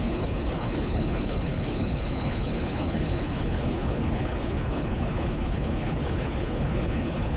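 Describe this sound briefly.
Steady, loud running noise of coupled diesel-electric locomotives hauling a loaded coal train, heard close up on the locomotive's outside: engine drone mixed with wheel and rail rumble.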